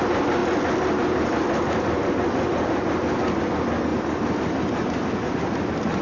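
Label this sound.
tractor engine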